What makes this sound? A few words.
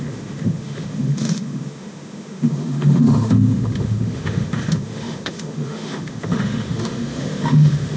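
sailboat deck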